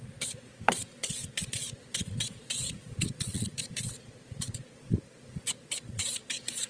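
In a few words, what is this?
spray can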